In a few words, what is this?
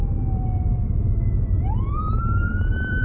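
siren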